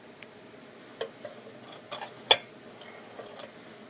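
Stainless steel toothpick dispenser being worked to release a single toothpick: a few light, scattered metallic clicks, the sharpest and loudest about two and a half seconds in.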